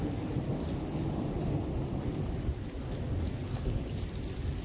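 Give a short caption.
Heavy pouring rain, with a loud, steady low rumble under it.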